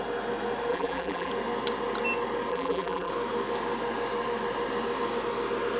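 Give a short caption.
Hot air rework station blowing a steady stream of air onto a flash drive's controller chip to loosen its solder, over a constant fan hum.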